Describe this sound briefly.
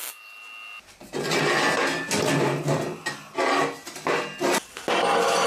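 Steel square tubing clanking and scraping as lengths are handled and laid on a steel-topped worktable.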